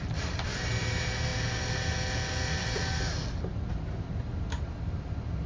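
Ryobi cordless electric screwdriver running a screw out for about three and a half seconds: a steady motor-and-gear whine that winds down in pitch as it stops. A few light clicks come before and after it.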